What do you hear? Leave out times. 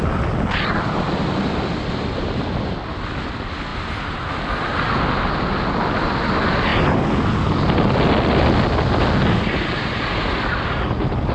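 Wind rushing over the microphone of a paraglider pilot's camera in flight.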